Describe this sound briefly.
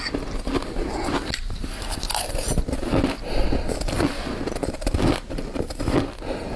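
Shaved ice being bitten and chewed by mouthfuls: a steady run of crisp, close crunches.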